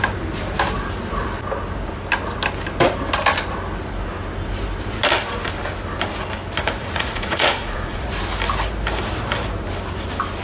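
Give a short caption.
Irregular clicks and knocks of a portable induction cooktop being handled on a counter: it is unplugged, its cord gathered, and the unit lifted and stood on its edge.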